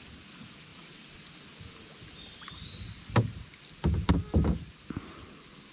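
A handful of knocks and thumps on a plastic kayak hull, about three to four and a half seconds in, as gear is handled aboard. Under them runs a steady high drone of insects.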